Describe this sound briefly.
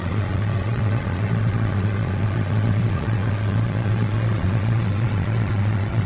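A steady low mechanical hum, like an appliance or fan motor running, with no change in pitch.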